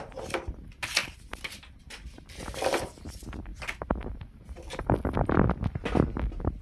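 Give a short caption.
Handling sounds.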